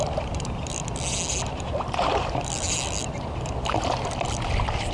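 A hooked peacock bass splashing and thrashing at the water's surface while a spinning reel is cranked, with two short sharp sounds about four seconds in.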